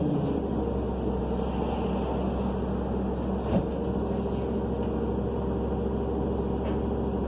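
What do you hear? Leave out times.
Cabin drone of a 2005 New Flyer C40LF bus with its Cummins Westport C Gas Plus natural-gas engine, heard with no HVAC running.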